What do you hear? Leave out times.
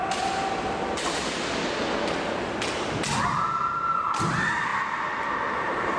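Kendo bout: bamboo shinai clacking against each other and on armour.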